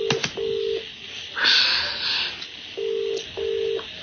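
Telephone ringback tone on a line: a steady low beep in a double-ring pattern, two short beeps, a pause of about two seconds, then two more. A brief burst of hiss falls in the pause.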